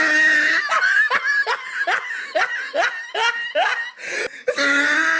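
A man laughing in a run of short repeated bursts, about two to three a second, with a longer drawn-out vocal sound at the start and again about four and a half seconds in.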